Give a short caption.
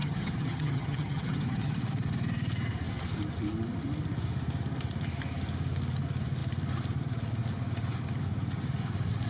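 A steady low rumble with scattered faint crackles of dry leaves rustling as young monkeys wrestle on the leaf litter.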